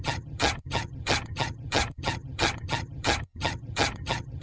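Footsteps crunching at a brisk pace, about four sharp crunches a second.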